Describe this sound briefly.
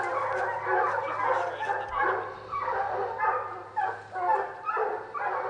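A pack of bear hounds baying and bawling on a running track, many voices overlapping almost without a break. They are trailing a bear that has not yet treed.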